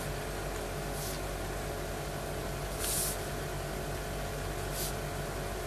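Steady mechanical hum with several steady low tones. Over it come three brief soft swishes, about a half, two and a half and four and a half seconds in, the strongest near the middle: the ink brush stroking across the calligraphy paper.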